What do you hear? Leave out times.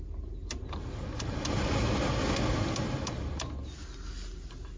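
A Renault Clio's heater control knob clicking through its detents as it is turned, about a dozen clicks.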